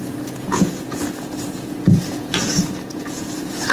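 Angel food cake batter of beaten egg whites, flour and sugar being folded by hand in a stainless steel bowl. A few scattered scrapes and clicks of the utensil against the metal side, and a low bump about two seconds in.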